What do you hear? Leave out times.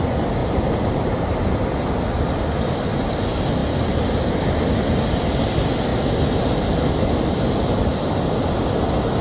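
Steady rushing of wind and surf at the shore.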